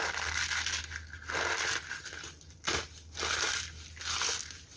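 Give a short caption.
Hands crushing and crumbling handfuls of dry soap shavings, curls and flakes, giving repeated crackling crunches.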